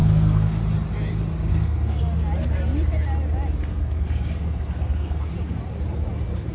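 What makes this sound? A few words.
yacht engine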